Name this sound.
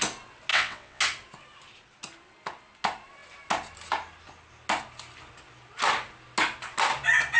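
knife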